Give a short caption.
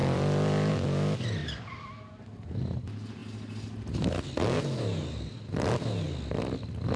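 Holden VX Commodore burnout car with a 406 cubic inch Chevrolet V8, revving hard with its engine note rising and falling again and again while the spinning rear tyres screech.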